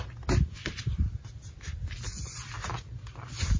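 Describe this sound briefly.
A magazine being handled and closed: paper rustling with a few light knocks and taps.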